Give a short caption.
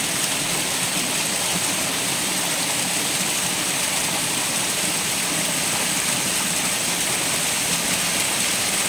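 Steady water splashing and churning as a packed school of red tilapia thrashes at the surface of a net pen in a feeding frenzy.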